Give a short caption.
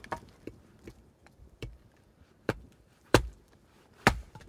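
Hatchet splitting kindling on a wooden chopping block: sharp chops of the blade into wood.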